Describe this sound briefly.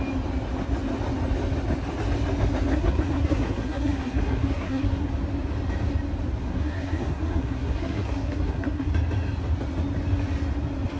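A train passing close by, its wheels running loudly on the rails with a steady drone.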